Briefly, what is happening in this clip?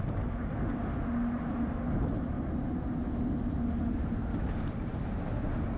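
Steady wind rumbling on the microphone of a moving bicycle, with road traffic underneath.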